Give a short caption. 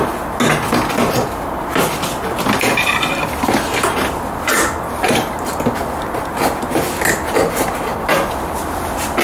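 Hard plastic front-end covers being bent and slid into place around a Mercedes B-Class's air-con condenser.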